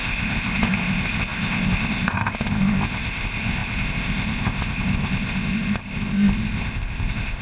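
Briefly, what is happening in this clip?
Car engine running hard under load, together with road and wind noise, at a steady loud level. It is broken by several brief sharp drops in loudness.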